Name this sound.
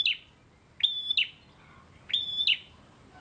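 prenjak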